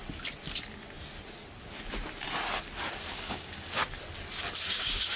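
Stiff-bristled scrub brush scrubbing a horse's wet hoof. A few faint taps and rustles at first, then quick back-and-forth strokes start near the end and get louder.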